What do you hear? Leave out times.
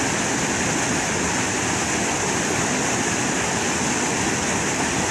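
Whitewater rapids on a rocky mountain creek: a loud, steady rush of water pouring over stone ledges.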